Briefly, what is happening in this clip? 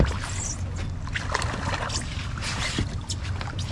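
Water splashing and knocking against a boat as a hooked catfish is netted at the bow.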